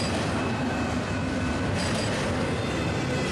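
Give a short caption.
Loaded double-stack container well cars rolling past close by: a loud, steady rumble of steel wheels on the rails, with irregular clacking as wheels cross rail joints and thin high squealing tones from the wheels.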